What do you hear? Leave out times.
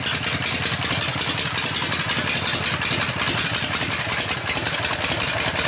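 Harley-Davidson Shovelhead air-cooled V-twin, freshly given a full engine overhaul, idling steadily with an even, rapid pulsing beat.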